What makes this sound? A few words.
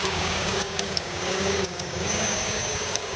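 quadcopter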